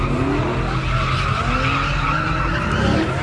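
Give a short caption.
Car tyres squealing without a break as cars spin donuts at a street sideshow, with engines running underneath.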